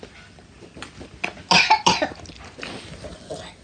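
A child coughing twice in quick succession about two seconds in, a reaction to a lollipop he calls so spicy and sour.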